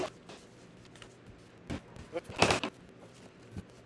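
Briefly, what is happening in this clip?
Long-reach stapler driving staples through the spines of folded paper booklets: a dozen or more sharp clunks at irregular intervals, mixed with the rustle and slap of paper being handled and lined up.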